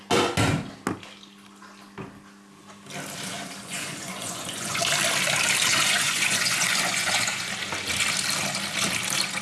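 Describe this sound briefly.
A few knocks as a plastic bowl is handled in a steel sink.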